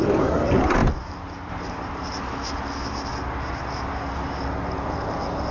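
Minivan sliding side door rolling shut and latching: a short rumble ending in one loud thump about half a second in, then steady low background noise.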